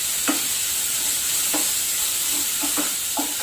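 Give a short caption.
Chopped onions sizzling steadily in hot oil in a nonstick pan over a medium flame, sautéing until they turn transparent.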